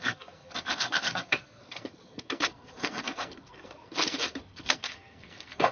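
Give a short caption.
Bamboo strips being scraped and shaved with a knife blade against a wooden block.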